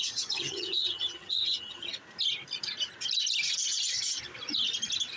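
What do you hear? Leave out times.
Several budgerigars chattering continuously in a dense, overlapping stream of short high chirps, with a few brief held whistled notes.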